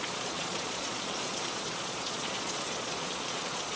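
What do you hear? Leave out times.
Steady rain falling: an even hiss of rain with the fine patter of individual drops on a surface.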